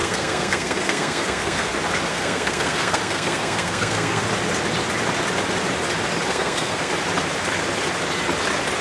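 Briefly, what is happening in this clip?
Steady, continuous rain falling, a constant hiss with many small drop ticks scattered through it.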